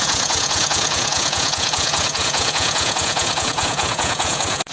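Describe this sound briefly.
Large circular saw bench with its engine running steadily.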